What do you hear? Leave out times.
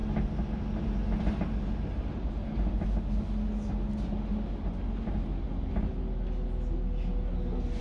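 Dennis Dart SLF single-deck bus heard from inside the passenger saloon while under way: a steady diesel engine and drivetrain drone with scattered interior rattles and clicks.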